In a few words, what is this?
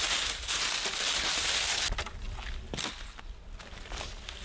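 leaf litter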